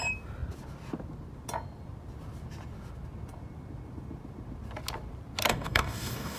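Metabo HPT sliding compound miter saw worked by hand with no power: a short squeak and click at the start, then a few scattered clicks and knocks as the saw head is lowered and the trigger pressed. The motor never starts because the saw is not plugged in.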